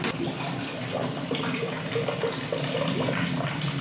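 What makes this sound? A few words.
wood knocking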